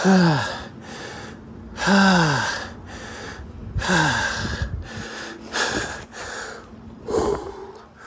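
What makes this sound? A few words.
breathing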